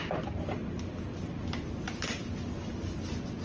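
Cardboard packaging handled and rustled as a small box is opened and an item lifted out, with a burst of rustles and light clicks just after the start and another short one about two seconds in.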